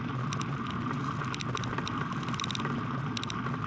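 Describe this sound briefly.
Bicycle rolling over packed snow: a steady tyre noise with frequent light rattles and clicks from the bike.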